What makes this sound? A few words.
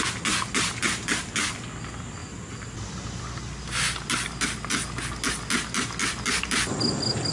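pressure washer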